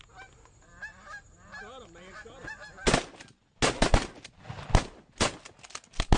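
Geese honking, then a rapid volley of around ten shotgun blasts from several hunters firing at the flock, starting about three seconds in.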